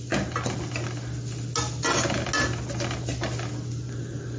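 Steel slotted spoon stirring grated coconut as it roasts in an aluminium kadai, scraping metal on metal in a few sharp strokes over the first three seconds or so. The coconut is being roasted until fragrant for chutney.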